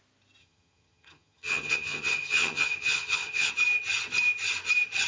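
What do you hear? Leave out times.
Hacksaw cutting through the threaded bolt of a clamping lever clamped in a vise, to shorten it: a few short strokes.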